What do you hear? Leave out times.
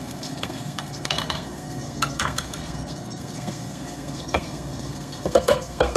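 Plastic measuring spoon scooping ground cumin from a spice jar, scraping and tapping against the jar's rim and a glass jar: scattered light clicks and clinks.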